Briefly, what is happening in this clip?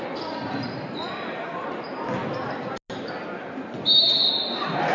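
Basketball game in an echoing gym: the ball dribbling, sneakers squeaking on the hardwood and a murmuring crowd.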